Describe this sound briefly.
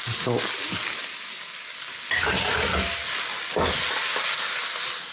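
Chopped onion, poblano pepper and diced meat sizzling in oil in a hot carbon steel wok, stirred with a wooden spatula that scrapes against the pan.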